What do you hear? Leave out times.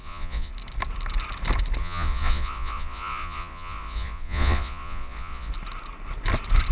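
Mountain bike riding fast down a dirt singletrack: steady wind rush and tyre rumble, broken by frequent short rattles and knocks as the bike bounces over ruts and rocks.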